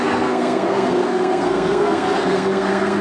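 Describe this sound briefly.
A pack of Lightning Sprint cars racing, several engines running hard at once with a steady, high-revving drone whose pitch shifts only slightly.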